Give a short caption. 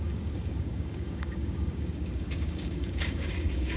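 Long-handled metal-detecting scoop working in a shallow gravel riverbed under a steady low rumble of moving water, with a few small knocks.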